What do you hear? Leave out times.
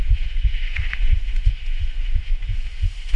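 Bicycle ridden over packed snow, heard through a bike-mounted camera: a constant low, jumbled thumping of wind and ride vibration on the microphone under a steady hiss, with a few brief louder bumps and one sharp tick.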